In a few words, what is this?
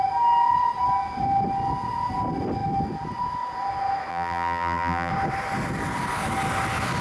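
ambulance siren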